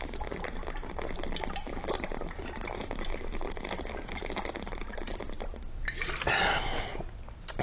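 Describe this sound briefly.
Iced tea glugging from a glass liquor bottle tipped up for a long drink, with many small gurgling and gulping ticks.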